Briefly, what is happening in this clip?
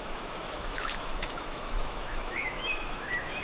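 Forest ambience.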